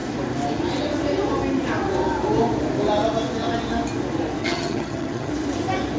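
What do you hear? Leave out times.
Indistinct chatter of voices, continuous throughout, with a few faint clinks.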